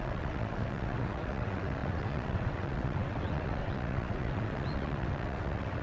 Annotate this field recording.
Près du Sierroz rassemblement d'étourneaux dans un grand peuplier.